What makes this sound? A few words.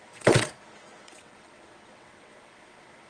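knock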